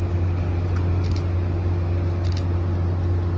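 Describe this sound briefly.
Metro-North M8 electric train running out of the station: a steady low hum throughout.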